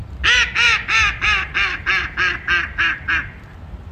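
Hen mallard giving her decrescendo call: about ten quacks in quick succession, roughly three a second, the first loudest and each one a little lower and softer than the last.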